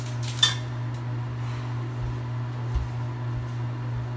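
Light metallic clinks of anodized aluminum shelf brackets being handled against the tile wall and toilet tank, one ringing briefly about half a second in, with dull thumps about two and three seconds in, over a steady low hum.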